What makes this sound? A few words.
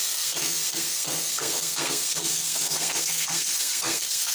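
spoon on pot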